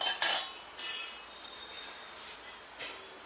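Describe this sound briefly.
Steel spoon clinking against a metal dish.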